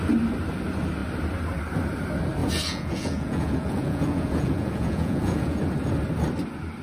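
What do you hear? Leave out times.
Belt-driven circular log saw and its electric motor running with a steady low hum while short lengths of log are cut, with a few sharp cracks spread through.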